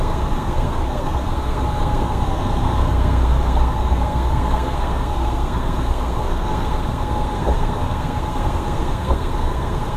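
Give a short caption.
Steady engine and road noise inside the cab of a large vehicle driving on wet asphalt, with a faint hum and tyre hiss.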